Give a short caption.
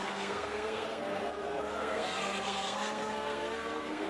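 Racing motorcycle engines running at high revs, their pitch climbing steadily as the bikes accelerate along the track.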